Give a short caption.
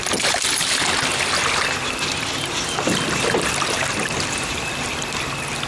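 A hooked bass being fought and landed from a small boat.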